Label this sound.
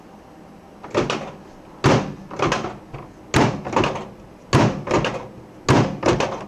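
knocking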